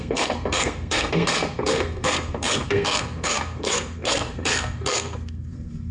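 Ratchet wrench with a 10 mm socket clicking in quick, even strokes, about three or four clicks a second, as a bolt is backed out. The clicking stops a little under five and a half seconds in.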